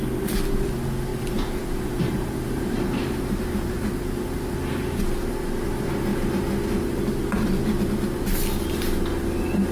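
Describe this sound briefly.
A helicopter passing outside.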